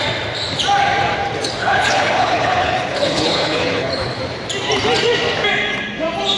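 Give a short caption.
Basketball game sounds in a gym: the ball bouncing on the hardwood floor amid players' and spectators' voices, all echoing in the large hall.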